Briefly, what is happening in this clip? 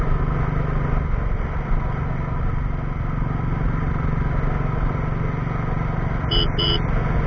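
Royal Enfield Bullet's single-cylinder engine running steadily at cruising speed, with road noise.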